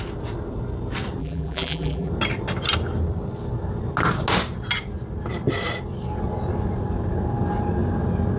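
Metal spoon clinking and scraping against a plate: a scatter of light clicks, with two sharp clinks about halfway through.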